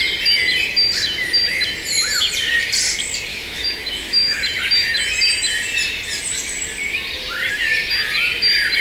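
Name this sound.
birds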